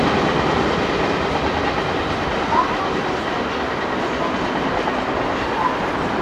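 Running noise of a JR West 583 series electric train moving away down the line after passing through the station: a steady rush of wheels on rail that slowly eases off, with two short sharp clicks about three and six seconds in.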